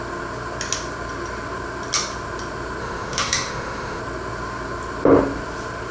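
A table knife clicks against a glass mustard jar a few times while mustard is scooped out, then a single louder knock near the end as the glass jar is set down on the wooden counter.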